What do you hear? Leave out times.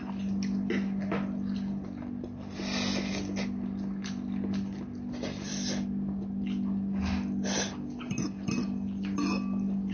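Metal fork clinking and scraping against a bowl while noodles are twirled and eaten, with several longer noisy slurps between the clicks. A steady low hum runs underneath.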